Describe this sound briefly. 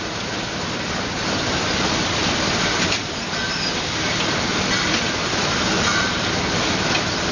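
Bottle-packing line running: steady mechanical noise from the conveyors and case-packing machine, with faint ticks.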